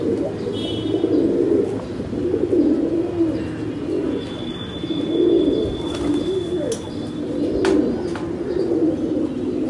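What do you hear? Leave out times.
Many pigeons cooing at once, a dense low murmur of overlapping coos.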